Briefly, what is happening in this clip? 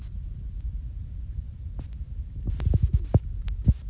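Wind buffeting the microphone as a steady, uneven low rumble.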